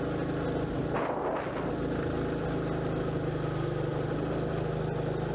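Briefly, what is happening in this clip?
Motorcycle engine running steadily while riding.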